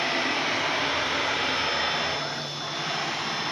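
A mini CNC router with a 500 W spindle running steadily while its stepper-driven axes move through a pocketing toolpath at high speed. About two seconds in, the sound briefly dips in loudness and sweeps down and back up in pitch.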